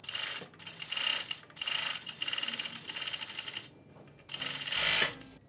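Jack JK768DI industrial overlock machine (serger) running at speed, stitching along a fabric edge with the differential feed set for gathering. It sews in a few short spurts and then a longer run of about two seconds, stops, and runs once more briefly near the end.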